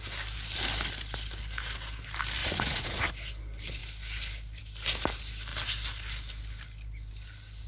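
Leaves and stems of broad bean and onion plants rustling and brushing against a handheld phone as it is pushed through the foliage, with two sharp clicks a couple of seconds apart in the middle.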